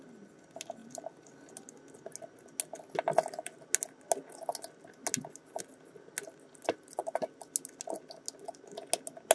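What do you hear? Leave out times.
Small clicks, taps and handling noises from a precision screwdriver, tweezers and the plastic parts of Bose QC35 headphones being reassembled.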